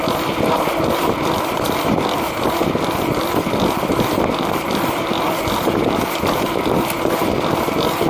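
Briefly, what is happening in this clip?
Tyre rolling over a concrete sidewalk at riding speed, with wind rushing over the microphone and a rapid scatter of small clicks and bumps from the pavement.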